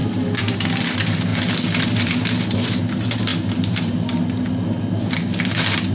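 Kitchen knife cutting through puff pastry on parchment paper: soft scattered taps and paper rustles as strips are sliced and lifted off, over a steady low hum.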